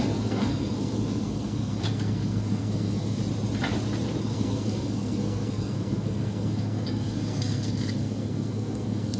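Hydraulic excavator's diesel engine running at a steady pitch while the bucket works through brush and logs. Occasional sharp knocks and cracks come from the bucket, branches and wood, the loudest right at the start.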